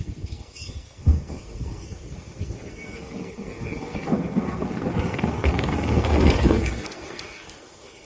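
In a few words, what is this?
scooter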